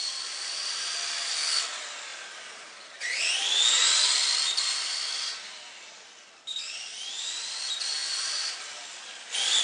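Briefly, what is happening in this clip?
Tamiya TT-01 radio-controlled car's Light-Tune brushed electric motor and gears whining in a dozen or so bursts of throttle. Each burst is a rising whine that cuts off sharply when the throttle is released.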